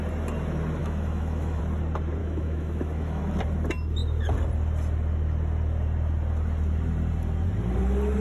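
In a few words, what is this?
skid-steer loader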